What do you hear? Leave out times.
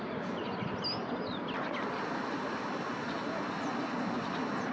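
Outdoor field ambience: a steady background hiss with scattered short, high bird chirps.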